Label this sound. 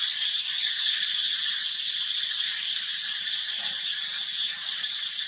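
hiss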